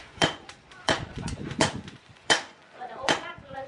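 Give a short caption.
Hand hammer striking a red-hot machete blade on a steel post anvil.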